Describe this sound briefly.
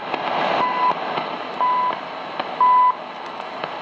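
Shortwave time signal from CHU on 7850 kHz through a world band receiver.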